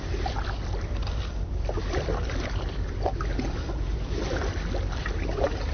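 Wind buffeting the microphone as a steady low rumble, with water splashing and lapping irregularly around a kayak on open water.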